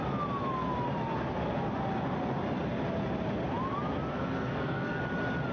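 Police siren on a slow wail: its pitch falls for about three seconds, swings back up about three and a half seconds in, holds, and starts to fall again near the end, over the steady road and engine noise of a moving car.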